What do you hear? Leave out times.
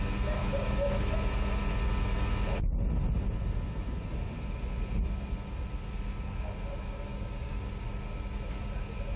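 Ambient drone: a steady low rumble under several held tones.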